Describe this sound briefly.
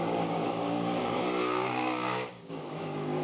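A motor vehicle engine running steadily.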